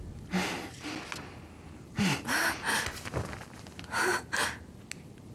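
A woman's faint, short gasps and ragged breaths, several in a row, a few with a small catch of voice: the frightened breathing of someone who has just been held down by the face.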